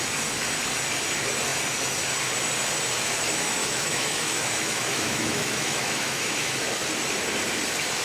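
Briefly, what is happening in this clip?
Small 330 g quadcopter with all four propellers turning the same direction, its motors and props whirring steadily in flight with a thin high whine.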